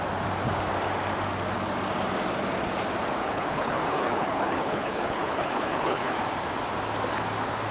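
Toyota Supra MK4's twin-turbo 2JZ-GTE inline-six idling steadily with the hood open.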